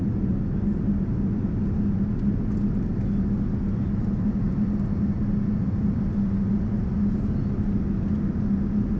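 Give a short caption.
Steady cabin rumble of a Boeing 787-9 airliner with its engines running, carrying a constant low hum.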